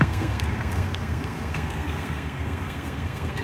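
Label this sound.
door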